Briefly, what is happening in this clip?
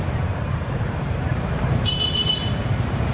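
Motorbike and scooter traffic in a narrow street: a steady low engine and road rumble.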